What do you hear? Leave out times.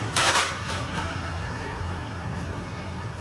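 A steady low mechanical hum of a running motor.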